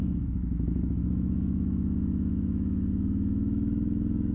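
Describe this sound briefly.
Harley-Davidson Milwaukee-Eight 114 V-twin on a 2021 Road King Special pulling away from a stop and accelerating through the gears.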